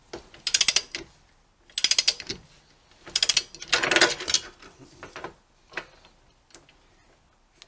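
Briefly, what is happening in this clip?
Ratchet of a torque wrench clicking in short runs as the handle is swung back between pulls, tightening a car's rear drive axle nut.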